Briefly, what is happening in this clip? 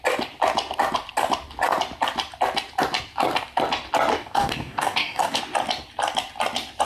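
A dog lapping and licking a puppuccino of whipped cream from a ceramic bowl.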